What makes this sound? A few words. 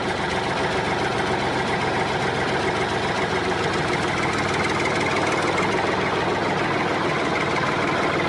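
engine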